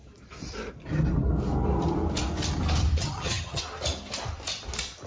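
A husky's claws clicking on a wooden floor as it walks, about three to four clicks a second. Before that comes a low rumble, most likely the dog grumbling.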